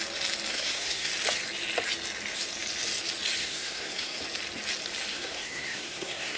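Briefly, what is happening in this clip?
Pork belly and webfoot octopus in gochujang seasoning sizzling on an electric griddle pan while a spatula stirs them.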